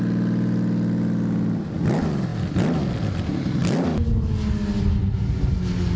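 A flat-six cruiser motorcycle's engine running steadily as it passes. About one and a half seconds in, a second motorcycle's engine rises and falls in pitch three times with sharp cracks, then settles into a steady note as a sport bike leans through the corner.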